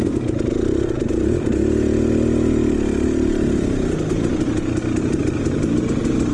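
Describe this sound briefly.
KTM dirt bike's two-stroke engine revving up and down in short throttle blips while crawling over rock slabs.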